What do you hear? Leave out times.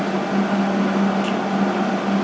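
Steady electrical hum of welding equipment.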